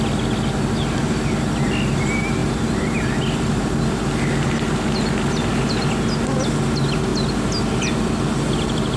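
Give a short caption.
Wild birds chirping and calling over a lake.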